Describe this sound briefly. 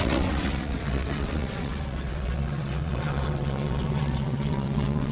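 Yak-3UTI fighter's piston engine on a low pass.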